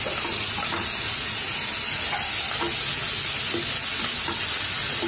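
Mixed vegetables sautéing in a non-stick pan: a steady light sizzle, with soft scrapes and taps as a spatula stirs them.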